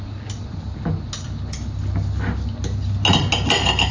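Knife and fork on a dinner plate, clinking and scraping as food is cut, with a few sharp clicks scattered through.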